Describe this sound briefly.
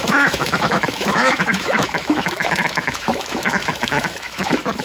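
A flock of domestic ducks quacking repeatedly, several birds calling one after another.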